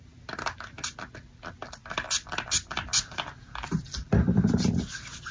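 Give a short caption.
Things being handled and shuffled about: a run of small clicks, rustles and scrapes.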